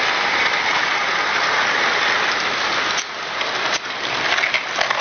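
OO gauge model Class 43 HST train running along the track: the steady mechanical noise of its motor, gears and wheels on the rails, with two sharp clicks about three and three and a half seconds in.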